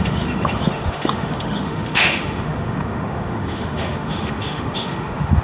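Tennis balls struck by rackets during a rally: fainter, distant pops under a second and just over a second in, then a loud, sharp pop close by about two seconds in. Birds chirp throughout, with a quick repeated run of chirps late on.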